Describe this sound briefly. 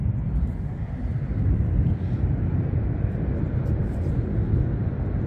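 A steady low rumble of outdoor background noise.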